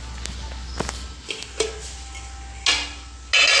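A steel utensil lid clanking against steel kitchenware. A sharp clank about three seconds in leaves a short metallic ring, and a louder clatter follows just before the end. A few light clicks and steps come before it.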